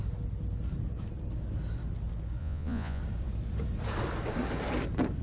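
Wind buffeting the microphone, a steady low rumble, with a brief rustling noise about three and a half seconds in that lasts about a second.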